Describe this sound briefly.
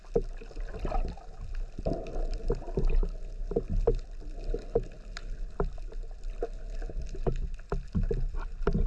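Underwater ambience picked up through a camera housing mounted on a speargun: a steady rush of water with many scattered crackling clicks.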